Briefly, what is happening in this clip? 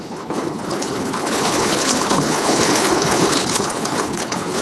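Heavy rain pouring and spattering on a wet balcony and the rooftops below, with wind.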